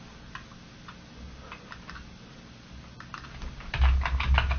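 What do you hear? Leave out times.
Typing on a computer keyboard in quick runs of keystrokes.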